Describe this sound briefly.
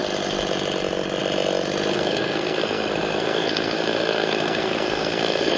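Two-stroke chainsaw cutting small tree trunks.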